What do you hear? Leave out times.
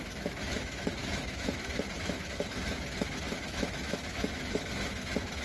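Narrowboat's diesel engine running slowly at low revs.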